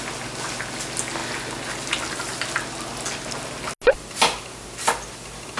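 A pot of soup simmering, with faint dripping and bubbling ticks over a low steady hum. About two-thirds through comes a loud sharp knock, then three sharp taps, which fit a knife on a wooden cutting board.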